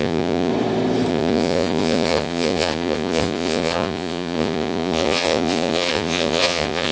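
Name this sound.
hand plane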